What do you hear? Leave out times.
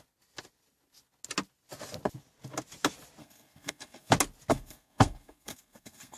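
Irregular small clicks, taps and scrapes of a screwdriver and screw being worked into a car's plastic dashboard console trim.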